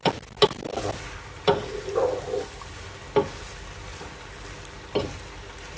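Wooden spoon stirring penne in sauce in a nonstick pot, with about five sharp knocks of the spoon against the pot at uneven intervals and softer scraping between them, over a steady low sizzle.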